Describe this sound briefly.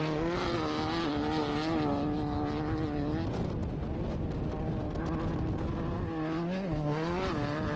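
Off-road race buggies and a race truck passing at speed on a dirt course, their engines revving up and down as they go.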